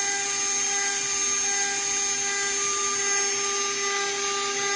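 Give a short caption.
CNC router spindle running at high speed with a steady whine while a small engraving bit mills a pocket into a metal sheet.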